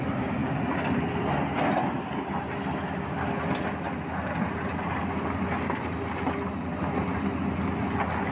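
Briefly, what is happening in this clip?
Tata Hitachi 210 excavator's diesel engine running steadily under hydraulic load.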